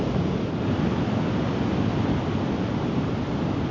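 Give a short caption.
Waves breaking on the shore with wind buffeting the microphone, a steady, unbroken wash of noise.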